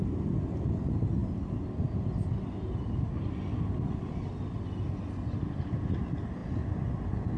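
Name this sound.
background noise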